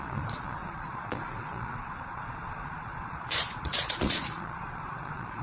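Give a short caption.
A knife blade carving a bar of soap, with crisp, irregular crackles and snaps as small cubes and slivers break off. The clicks come singly and in short runs.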